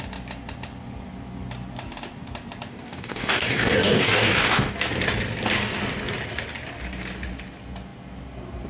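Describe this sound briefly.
Paintless dent repair tools working the steel skin of a car door: three spells of quick, light tapping and clicking.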